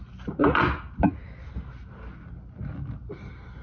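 A single sharp knock about a second in, just after a spoken "oops", as a tarot card is drawn. Faint rustling of cards being handled follows near the end.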